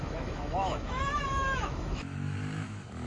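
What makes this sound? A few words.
motorcycle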